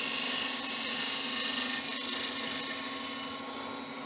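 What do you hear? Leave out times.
Laguna 1836 wood lathe running with a steady hum while a hand-held turning chisel cuts the spinning spalted beech vase. The shaving hiss comes and goes.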